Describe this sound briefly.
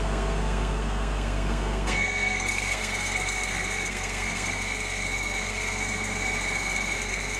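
Hammelmann DockBoy water-blasting unit's machinery running with a steady hum.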